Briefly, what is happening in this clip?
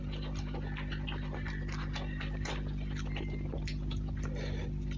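Fingers tearing fried luchi bread and squishing it through thick curry gravy on a plate, with scattered small wet clicks and crackles, over a steady low hum.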